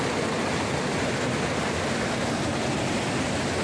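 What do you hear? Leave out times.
Fast mountain river rushing over rocks.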